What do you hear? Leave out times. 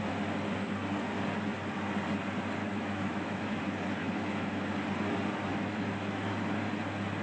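Asphalt paver's diesel engine running steadily under load, heard up close from the operator's platform: a loud, even drone with a constant pitch.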